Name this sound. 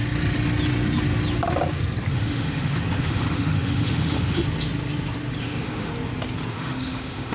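traffic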